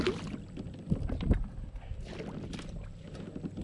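A hooked fish thrashing and splashing at the water's surface right beside a kayak as it is brought to the landing net, with a few sharp, irregular splashes, the loudest at the start.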